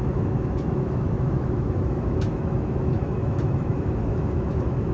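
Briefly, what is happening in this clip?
Steady cabin noise of an Airbus A340 airliner in flight: the even rumble of its engines and the rush of air over the fuselage, with a faint steady hum and a few soft clicks.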